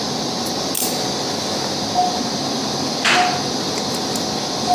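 Anaesthesia monitor beeping a short mid-pitched tone about every one to one and a half seconds over a steady ventilation hum, with a sharp click about a second in and a brief swish just after three seconds.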